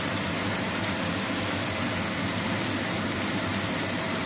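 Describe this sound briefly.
Long beans and fried tofu puffs sizzling and bubbling in sauce in a hot pan.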